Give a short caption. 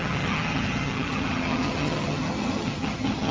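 A motor vehicle engine revving hard.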